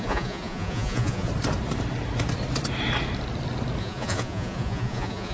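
Computer keyboard typing: a scattering of irregular keystroke clicks, with a quick run of them around the middle, over a faint room hum.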